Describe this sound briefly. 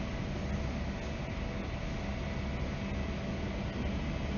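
Steady mechanical drone: a low rumble under a few constant humming tones, unchanging throughout, the kind of noise from jet engines and ventilation machinery at an airport.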